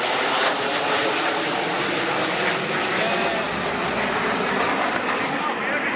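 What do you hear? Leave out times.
Jet roar of four Dassault Mirage 2000C fighters, each with a single SNECMA M53 turbofan, passing overhead in formation.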